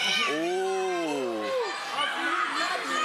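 A long, wordless yell lasting about a second, rising then falling in pitch, over the steady chatter of a crowd in a hall.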